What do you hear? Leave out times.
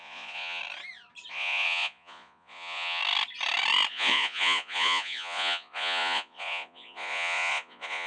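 Monk parakeets calling: a rapid run of short, loud calls with brief gaps between them.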